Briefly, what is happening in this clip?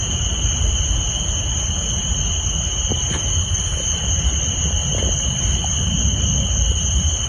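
Insects trilling steadily at two high pitches over a low rumble.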